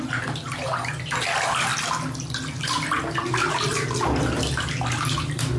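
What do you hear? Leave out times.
Bath water sloshing and splashing in irregular small splashes as a child is bathed in a tub.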